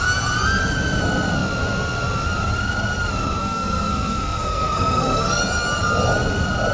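Micro FPV cinewhoop drone in flight: its Geprc 1102 10000kv brushless motors and small propellers give a steady high-pitched whine. The pitch drifts slowly up and down.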